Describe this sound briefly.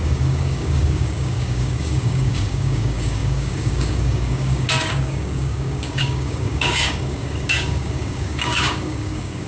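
Metal spatula scraping and clinking against a wok while stir-frying rice noodles.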